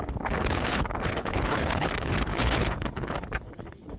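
Wind buffeting the microphone: a loud, rough noise that eases off near the end.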